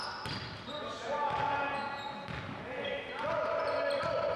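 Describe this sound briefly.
Indoor basketball game in a large sports hall: the ball bouncing on the wooden court and players' voices calling out, echoing.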